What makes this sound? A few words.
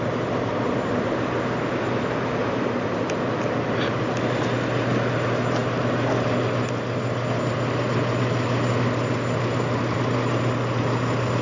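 truck engine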